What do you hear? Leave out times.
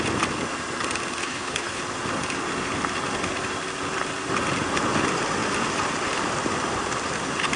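Yamaha YZF600R Thundercat's inline-four engine running at low speed, heard faint under a steady wind rumble, with a few small ticks and knocks.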